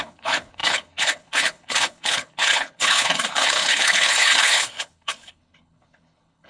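Step drill bit in a hand drill cutting through the aluminium mast wall, run in short bursts about three a second, then held on for a steady two-second cut, with a few more short bursts after it.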